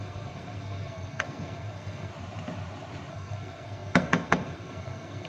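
Wooden spatula stirring chunks of potato, eggplant and tomato in a ceramic-coated pan, then knocked against the pan three times in quick succession about four seconds in, three sharp taps.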